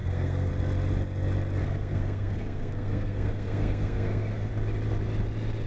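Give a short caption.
Motorcycle engine running while riding, its note rising slowly as the bike accelerates.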